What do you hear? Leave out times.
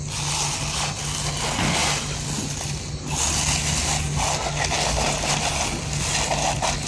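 Plastic bag rustling and crinkling as a plastic cup scoops dry cat food from it.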